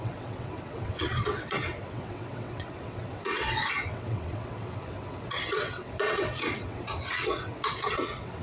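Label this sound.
utensils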